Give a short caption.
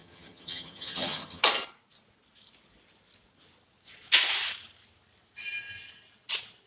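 Horizontal flow wrap packing machine running, heard as irregular bursts of hissing and rustling with near-quiet gaps between them.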